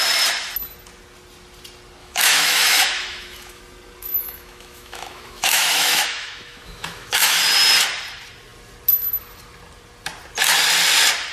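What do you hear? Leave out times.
Cordless impact tool zipping out the valve cover bolts on a Porsche Cayman's 3.4 L M97 flat-six.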